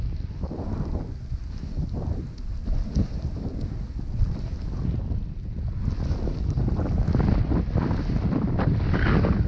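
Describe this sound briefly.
Wind buffeting an action camera's microphone while riding downhill on a ski slope, a steady low rumble. Edges scraping over packed snow come and go through it in uneven swells.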